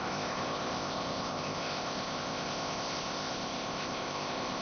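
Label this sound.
sawmill engine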